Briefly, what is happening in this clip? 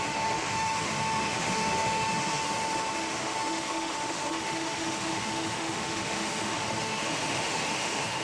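Boeing 777-200ER's General Electric GE90 jet engines on the landing roll.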